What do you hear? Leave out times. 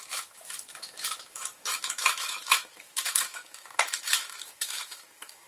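Irregular metallic clicks and taps from the hand crank and gear train of an AKS-1 35 mm cine camera, a Soviet copy of the Bell & Howell Eyemo, as the crank is worked to engage the mechanism.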